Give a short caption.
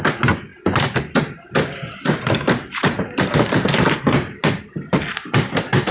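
Irregular knocks and taps on a plywood shipping crate as it is worked open by hand, with people talking.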